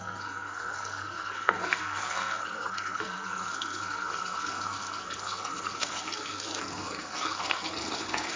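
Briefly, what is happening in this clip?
Thick curry sauce simmering in a pot.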